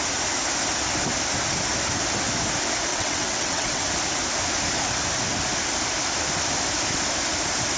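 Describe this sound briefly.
River water rushing steadily over rapids, an even hiss.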